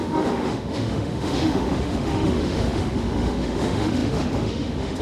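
Osaka Midosuji Line 30000 series subway train running between stations, heard from inside the car: a steady rumble of the wheels on the rails, with a few faint clicks.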